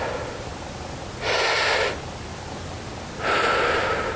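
A person breathing slowly and deeply in a belly-breathing exercise: three long rushes of air about two seconds apart.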